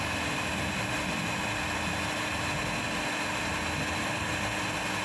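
A 2,000-watt electric heat gun running steadily, its fan blowing hot air with an even whir and a constant low hum. It is held on one spot of a PVC waterstop long enough to overheat the PVC and scorch it.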